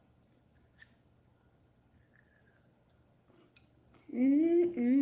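A few faint clicks of wooden chopsticks snapping together, then about four seconds in a girl humming a few held notes.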